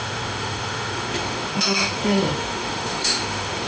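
A few light clinks and knocks of kitchen dishes and utensils being handled, the loudest about halfway through and a smaller click near the end, with a brief murmur just after the loudest one.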